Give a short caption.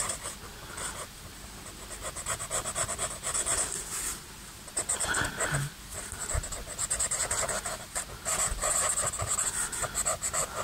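Ink pen scratching on paper in quick, irregular scribbling strokes, faint.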